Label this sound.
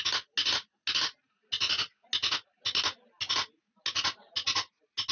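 chisel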